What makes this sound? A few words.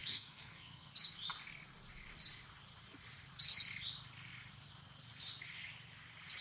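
bird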